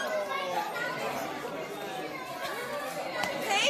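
Several voices chattering over one another in a room, with a child's short high-pitched rising cry near the end.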